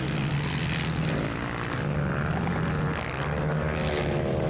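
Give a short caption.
Motorcycle engines on an ice-racing track, revving up and down as the riders accelerate, shift and slide through turns, with more than one bike running at once.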